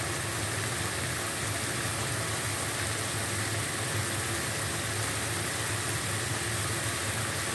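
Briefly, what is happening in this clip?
Steady hiss with a low hum, unchanging throughout, as goat-meat curry cooks in an iron karahi over a lit gas burner.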